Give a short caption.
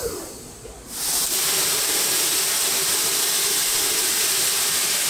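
CNC lathe turning a cast-aluminium wok body, with a steady hiss of coolant spray and a few steady machine tones.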